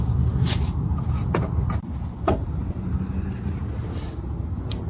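Two sharp plastic clicks about a second apart, and a fainter one near the end, as the tail-light housing is wiggled against its retaining clips, over a low steady rumble.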